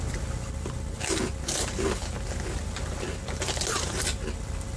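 Crinkling of a plastic Cheetos snack bag being handled, in several short bursts, over a low steady hum.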